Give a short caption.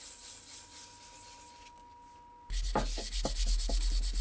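Wooden rifle stock being hand-sanded with sandpaper: steady scratchy rubbing in three long stretches.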